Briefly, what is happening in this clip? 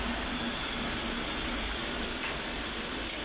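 Steady rushing hiss of a commercial kitchen's air conditioning or ventilation.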